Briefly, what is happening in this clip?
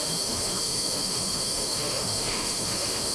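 Steady steam hiss in the cab of a 1925 La Meuse steam locomotive.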